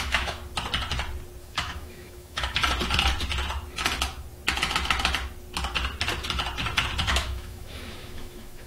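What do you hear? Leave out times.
Typing on a computer keyboard: several short runs of rapid key clicks with brief pauses between them, over a faint steady hum.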